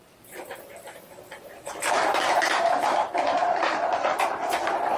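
Kittens playing with plastic toys: a busy run of clattering and rattling that starts about two seconds in.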